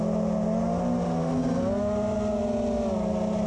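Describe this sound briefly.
Brushless motors and propellers of an FPV quadcopter, heard from its onboard camera, whining loudly and without a break. The pitch slides up and down with the throttle and dips briefly a few times.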